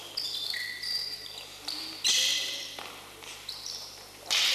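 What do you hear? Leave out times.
Sports shoes squeaking again and again on a gym floor as canne de combat fighters move and lunge, with sharp whip-like cane strikes.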